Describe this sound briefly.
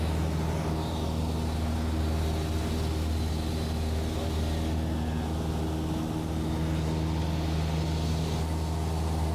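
Cessna light aircraft's piston engine and propeller droning steadily, heard inside the cabin during a touch-and-go on the runway and the climb-out.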